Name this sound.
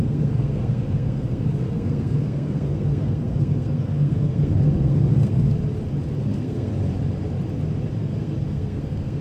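car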